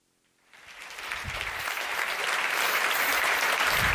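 Audience applauding. The clapping fades in about a second in, after a brief dead silence, and builds steadily.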